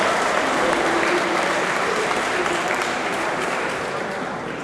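Crowd applauding and cheering, with a few shouted voices in the mix, dying down over the last second or so.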